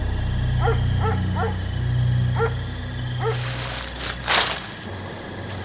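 A canine yipping in the dark: short, rising yips, several in quick succession, over a low steady hum that fades out about four seconds in. About four and a half seconds in comes one brief, sharp noise, the loudest sound here.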